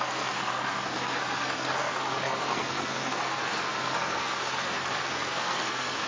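Motorized bangka running hard: a steady engine drone under loud rushing, splashing water churned up in its wake.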